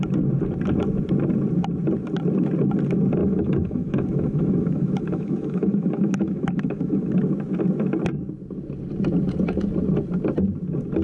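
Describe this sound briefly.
Heavy rain and hail pelting down as a dense, unbroken patter, with many sharp ticks of drops and stones striking close to the GoPro.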